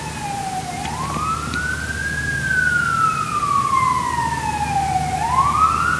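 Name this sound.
siren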